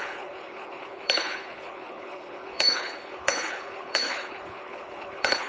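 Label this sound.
forging hammer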